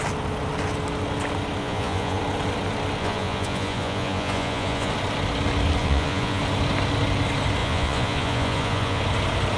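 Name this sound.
truck engine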